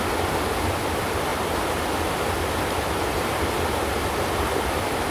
玉門關, 埔里鎮成功里 - small waterfall
The sound of the river, small waterfall
Zoom H2n MS+XY +Spatial audio
Nantou County, Taiwan